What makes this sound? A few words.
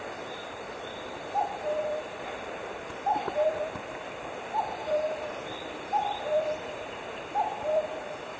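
bird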